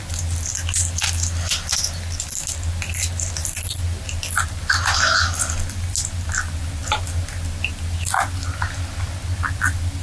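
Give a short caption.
Silicone dice mold being flexed and peeled off cured resin dice.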